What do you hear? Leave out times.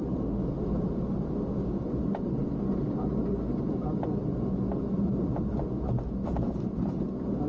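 Steady car engine and road noise heard from inside the cabin while driving, a low rumble with a few faint clicks and knocks from bumps in the road.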